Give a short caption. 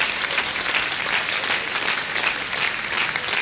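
Large audience applauding.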